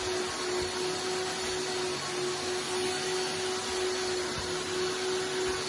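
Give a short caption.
Vacuum cleaner running steadily with a steady hum, its hose and flat upholstery nozzle working over sofa fabric.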